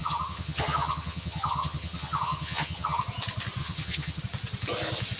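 Domestic fowl calling in short repeated calls, over a steady low rhythmic hum. About four and a half seconds in, a metal spoon starts scraping and stirring the samosa filling in an iron kadai.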